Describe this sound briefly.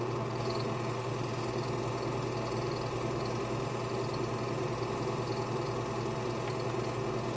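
Film projector running steadily: an even motor hum with a strong low mains-type drone and the whirr of the mechanism, unchanging throughout.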